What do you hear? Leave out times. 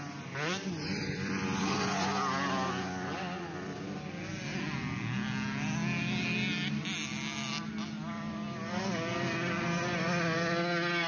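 Several 50cc racing motorcycles running on a circuit, their engines overlapping and rising and falling in pitch as they pass and change revs, over a steady engine drone.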